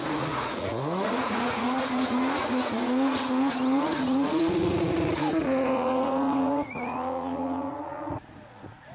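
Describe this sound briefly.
BMW 3 Series (E36) race cars passing one after another, engines revving hard with the note climbing and dropping over and over, and tyres squealing as the cars slide through hairpins. The sound breaks off abruptly a couple of times.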